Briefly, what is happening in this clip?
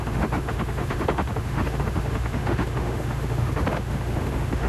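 Cessna O-1 Bird Dog's six-cylinder Continental engine running steadily as the aircraft taxis on grass.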